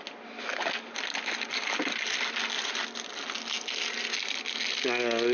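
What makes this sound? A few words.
plastic bag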